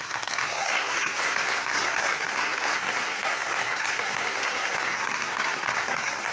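Audience applauding, building over the first half-second and then holding steady.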